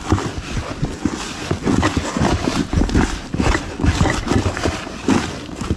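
Hands mixing freshly watered fishing groundbait in a bucket: a run of irregular soft knocks, several a second. The mix has taken too much water, in the angler's own judgement.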